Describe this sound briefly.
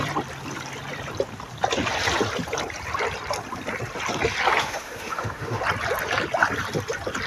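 Water splashing and gurgling against the hull of a Hobie sailing trimaran's outrigger float as the boat sails, in irregular surges close to the microphone.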